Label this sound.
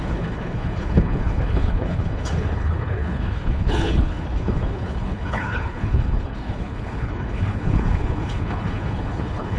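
vehicle horn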